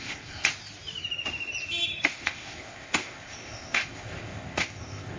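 Hoe blade chopping into hard soil and dry leaves, six strokes about one a second. A bird chirps a short run of notes about a second in.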